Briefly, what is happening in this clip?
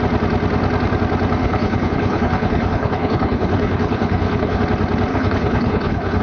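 A steady machine-like drone with a fast, even pulse, unchanging in level.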